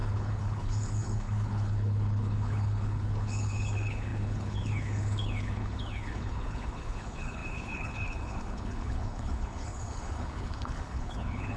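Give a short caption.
Birds calling in wet woodland.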